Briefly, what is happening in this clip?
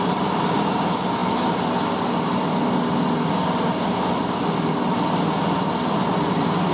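Airliner cabin noise in flight: steady engine and airflow noise, even and unbroken, with a few faint steady tones running through it.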